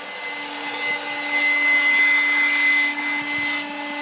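Electric air pump running steadily, inflating an inflatable boat: a steady hum with high whines above it, swelling louder for a couple of seconds in the middle.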